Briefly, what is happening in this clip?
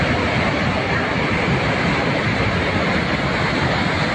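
Muddy flash-flood torrent in a mountain stream swollen by a cloudburst, rushing loudly and steadily without a break.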